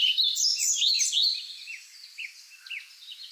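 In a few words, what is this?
songbird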